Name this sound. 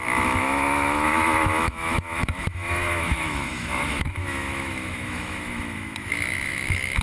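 dirt bike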